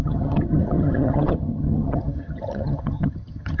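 Muffled underwater noise picked up by a diver's camera: a low rumble with irregular knocks and clicks. Near the end the camera breaks the surface beside the hull with a louder burst of knocks and splashing.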